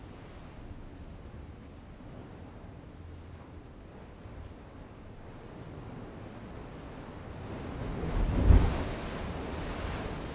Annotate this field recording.
This recording was made in a place called Las Puntas, just in the entrance of the smallest hostel in the world. There we can find a “bufadero”. Is a hole in the volcanic ground throw which the wind, pushed by the waves of the ocean, blows.